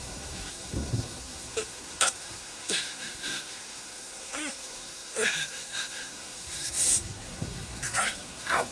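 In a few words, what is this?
rain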